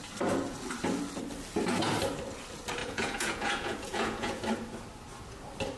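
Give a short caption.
Aluminium screen frame being handled and fitted into the clamp of a manual screen printing press: irregular metal knocks, clanks and scraping, several sharp ones spread through.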